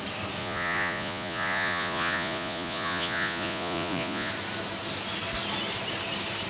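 Steady hiss of rain falling on trees and a wet street, with a crow cawing several times in the first few seconds.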